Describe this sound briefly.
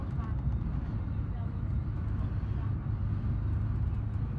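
Steady low drone of a 2011 VDL Bova Futura coach's diesel engine with road and tyre noise, heard from inside the passenger cabin while under way.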